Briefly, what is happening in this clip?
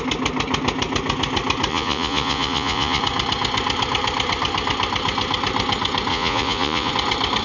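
Eicher 241 tractor's single-cylinder diesel engine running at a steady, even beat while pulling a seed drill.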